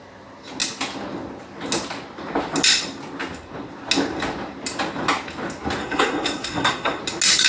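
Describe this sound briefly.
Beko WTK104121W washing machine's drum turning the wet load during its anti-allergy wash cycle.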